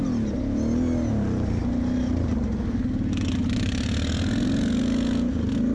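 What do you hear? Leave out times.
Sport ATV engine running at riding speed, the revs rising and falling repeatedly under throttle.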